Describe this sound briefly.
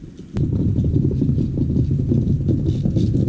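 Skateboard wheels rolling over a paver patio with a low rumble and clicking at the joints, broken by the sharp pops, flicks and landings of shuv-it tricks.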